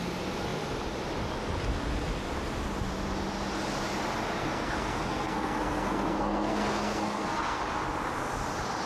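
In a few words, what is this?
freight train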